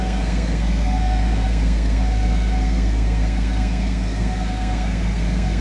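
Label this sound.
railroad crossing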